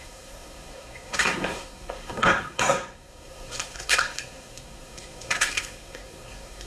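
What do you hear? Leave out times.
Eggs being cracked into a stainless steel bowl: a series of sharp taps and cracks of eggshell against the metal bowl in several groups, one group per egg, with the shells crackling as they are pulled apart.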